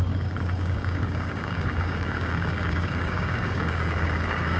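Small solar-powered electric motor turning a fan impeller, running with a steady whir that builds a little over the first couple of seconds, over a low hum.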